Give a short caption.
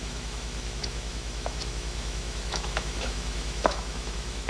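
Footsteps and scuffs of several men closing in: about a dozen soft, irregular clicks.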